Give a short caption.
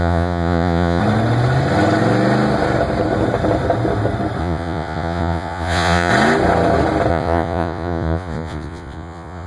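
Straight-piped 1995 Ford F-150 exhaust, 2.5-inch pipe with no muffler, idling and revved several times.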